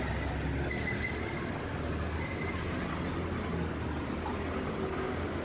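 City street background noise: a steady low traffic rumble with general hubbub, and a brief high-pitched squeal about half a second in.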